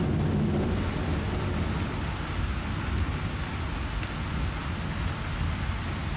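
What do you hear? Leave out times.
Thunderstorm.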